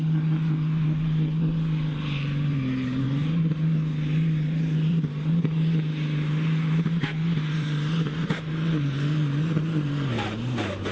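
International Harvester pulling tractor's diesel engine running hard at high, nearly steady revs under full load while dragging the sled. Its pitch sags briefly a couple of times and falls off near the end, with a few sharp clicks about two-thirds through.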